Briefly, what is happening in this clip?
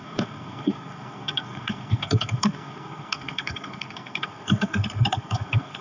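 Computer keyboard typing: irregular key clicks, some in quick runs, with a few soft low thumps.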